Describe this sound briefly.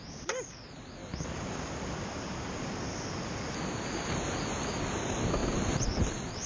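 Whitewater rapids rushing and splashing around a kayak as it paddles out and runs down a drop, heard close up on a helmet-mounted camera.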